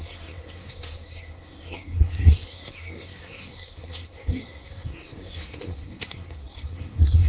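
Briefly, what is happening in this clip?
Pigeons cooing in short low phrases, with flurries of wing-flapping.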